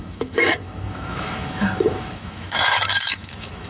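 A glass lid clinks against its decorative dish about half a second in, then a small bunch of metal keys jingles briefly near the end as they are picked up.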